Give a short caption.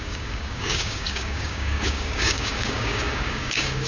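Shoemaker's knife cutting leather against a glass cutting plate: several short, scratchy strokes.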